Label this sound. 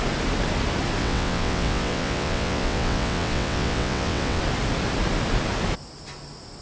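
wind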